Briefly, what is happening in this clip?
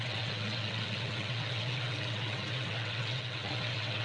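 Pork ribs sizzling and simmering in barbecue sauce in a frying pan, an even hiss over a steady low hum.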